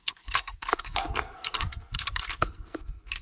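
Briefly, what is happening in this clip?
A pair of deer antlers clashed and ground together in quick, irregular clattering clicks: antler rattling, which imitates two bucks sparring in order to draw in a buck.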